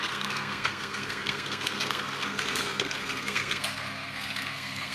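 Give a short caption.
Battery-powered Tomy toy trains running on blue plastic track: small motors whirring and wheels rattling over the plastic rails and joints, a steady mechanical clatter.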